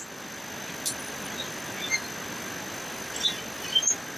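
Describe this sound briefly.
Small birds chirping.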